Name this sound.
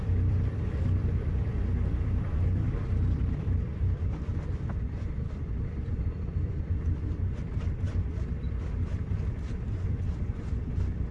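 boat engine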